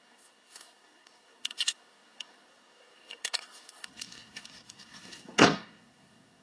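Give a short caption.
Light metallic clicks and clinks of a heavy red welding cable and its crimp lug being handled and fitted.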